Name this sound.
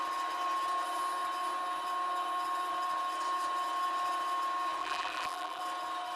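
drill press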